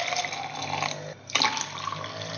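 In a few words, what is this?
pouring water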